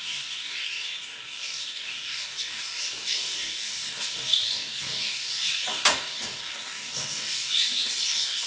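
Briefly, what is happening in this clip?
Many budgerigars chattering and chirping together in a continuous, dense chorus. Several sharp knocks are scattered through it.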